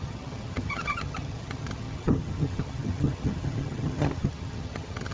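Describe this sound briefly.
Australian shepherd puppy at play with a toy on carpet.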